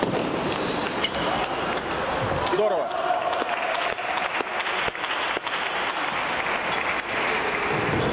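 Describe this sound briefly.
Table tennis balls clicking off tables and bats, over a steady murmur of voices in a sports hall.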